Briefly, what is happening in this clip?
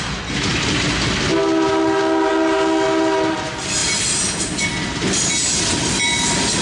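Freight train's diesel locomotive sounding its multi-chime air horn in a long, long, short, long sequence, the grade-crossing signal.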